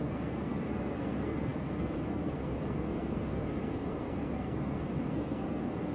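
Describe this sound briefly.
Steady cabin roar inside an Airbus A319-112 climbing after takeoff: its two CFM56 turbofan engines and the airflow over the fuselage, an even low noise with no breaks.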